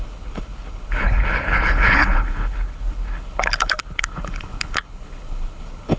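Lake water splashing and rushing over a camera's microphone as it is lowered from a boat into the water, with a quick run of sharp crackles and pops as it goes under; the sound then suddenly drops to a faint hiss.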